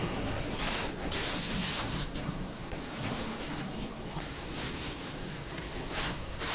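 Irregular soft rustling and brushing as plastic-gloved hands roll and twist strands of twisted-doughnut dough on a floured plastic work table. A faint low hum sits underneath for the first few seconds.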